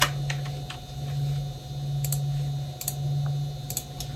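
Scattered sharp clicks of a computer mouse and keyboard as the design is resized in the laser engraving software, over a steady low hum.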